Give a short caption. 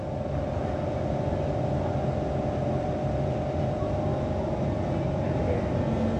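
SMRT C151 metro train: the door-closing warning beeps sound rapidly, the doors slide shut with a couple of knocks, and the train pulls away, its traction motors whining and rising in pitch as it accelerates.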